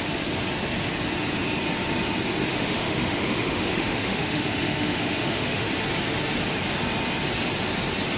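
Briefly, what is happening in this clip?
Steady drone of a running PVC-insulated cable extrusion line and its factory machinery, even noise with a few steady hum tones underneath.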